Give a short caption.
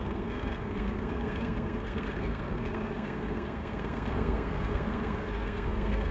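Wind rumble and road noise on a bicycle-mounted action camera while riding, loud and steady.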